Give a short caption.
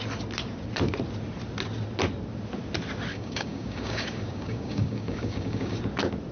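Panini Prizm trading cards being slid off a hand-held stack one at a time: a string of faint, irregular clicks and flicks of slick card stock.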